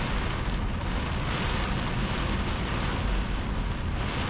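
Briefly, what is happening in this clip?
Torrential thunderstorm rain beating on a car's roof and windshield, heard from inside the car.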